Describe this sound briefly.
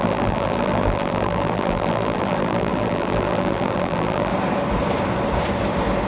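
Inside an airliner cabin during a night taxi: the jet engines run at low taxi thrust, a steady engine drone over rumbling, with several constant tones that do not change.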